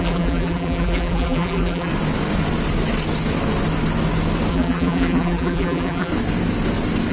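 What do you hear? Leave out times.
Coach bus engine and road noise heard from inside the moving bus's cabin: a steady low drone with tyre and wind rush.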